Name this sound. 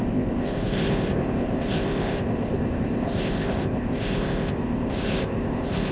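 airbrush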